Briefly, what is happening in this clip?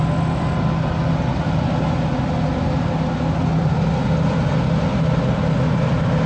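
John Deere combine harvester running steadily as it harvests grain.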